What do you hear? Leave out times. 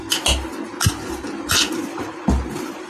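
Dough being kneaded by hand in a bowl.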